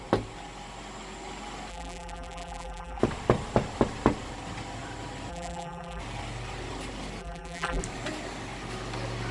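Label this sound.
clicks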